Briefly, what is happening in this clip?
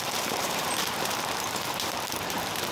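A pile of dry palm fronds and brush burning.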